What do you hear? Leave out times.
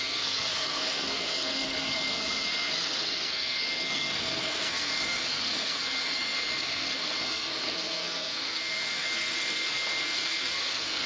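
Linax K-30ENV concrete floor grinder grinding a concrete floor, with its hose-connected dust collector running: a loud, steady machine noise with a constant high whine.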